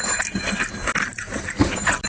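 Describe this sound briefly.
Wet squishing and crackling of rice and curry being mixed and kneaded by hand on a plate, with close-up chewing and mouth sounds: a dense run of small clicks.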